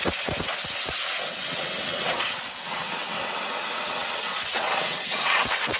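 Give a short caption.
Compressed air hissing from a hand-held air-line gun in long, steady blasts.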